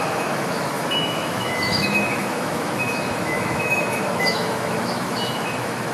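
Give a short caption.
Wind chimes tinkling: scattered short, high ringing notes over a steady hiss.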